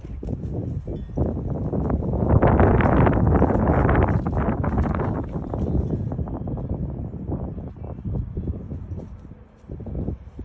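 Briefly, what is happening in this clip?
Dog rustling through grass as it paws and noses at a garter snake, with wind noise on the microphone.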